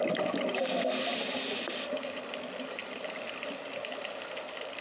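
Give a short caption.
Scuba diver's regulator breathing underwater.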